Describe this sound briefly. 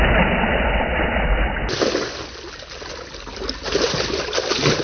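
Big fish thrashing in the water-filled hold of a small boat: loud, irregular splashing and sloshing with sharp slaps of water, continuing in surges.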